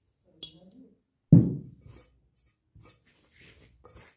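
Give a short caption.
Kitchen handling sounds: a sharp click.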